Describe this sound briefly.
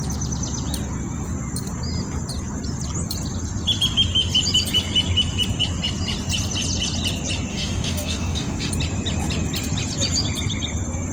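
Outdoor bird calls.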